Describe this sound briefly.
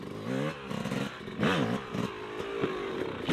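Retro 250 two-stroke dirt bike revving in repeated rising and falling bursts as the rider pops wheelies.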